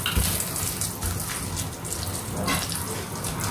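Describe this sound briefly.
Wooden spatula stirring stir-fried water spinach in a stainless steel frying pan.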